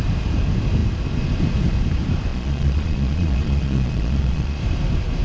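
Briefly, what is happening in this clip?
Motorcycle cruising at a steady speed, its engine running evenly beneath a heavy rush of wind on the microphone.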